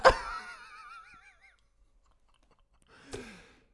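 Laughter after a joke: a loud burst at the start that turns into a high, wavering squeal of a laugh, trailing off after about a second and a half. A short breathy laugh comes a little after three seconds.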